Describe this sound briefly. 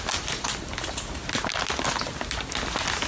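Clear plastic bag crinkling and crackling as it is handled, in irregular quick bursts.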